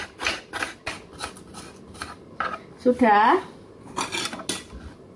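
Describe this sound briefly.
Kitchen knife striking a cutting board while seasoning ingredients are sliced.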